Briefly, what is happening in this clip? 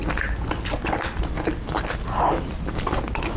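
Close-miked eating: a person biting and chewing filled buns, with wet mouth noises and frequent short, sharp clicks.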